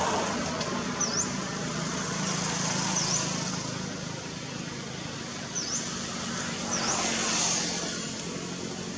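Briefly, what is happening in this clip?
Road traffic.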